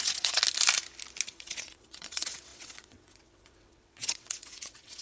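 Foil Pokémon card pack wrapper being torn open and crinkled in the hands. There is dense crackling for about the first second, then a few scattered crinkles, and a single sharp tap about four seconds in.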